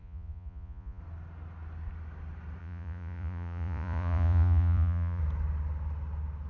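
A 2005 Subaru Impreza WRX STI with its flat-four boxer engine driving past: it approaches, is loudest about three and a half to four and a half seconds in as it passes, then fades as it drives away.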